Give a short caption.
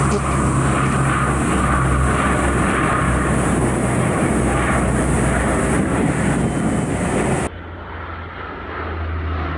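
Four-engine Lockheed L-188 Electra turboprop air tanker flying low, its engines and propellers giving a steady drone.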